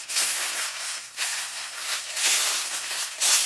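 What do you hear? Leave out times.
Aluminium foil and baking paper crinkling and crackling in irregular bursts as they are folded and pressed by hand around a bulky bundle.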